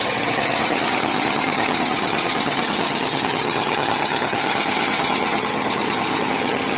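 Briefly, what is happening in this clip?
Engine-driven farm machine running at a steady speed: a continuous mechanical drone with a steady hum, unchanged throughout.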